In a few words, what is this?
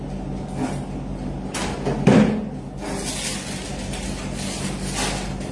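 knock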